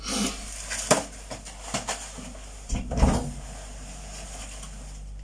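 A few short knocks and rustles of grocery packages being handled and put away, with a heavier thump about three seconds in, then faint room tone.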